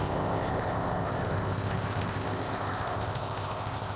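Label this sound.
motorcycle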